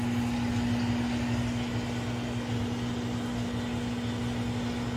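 Steady mechanical hum: a constant low tone with a faint hiss over it, cutting off suddenly near the end.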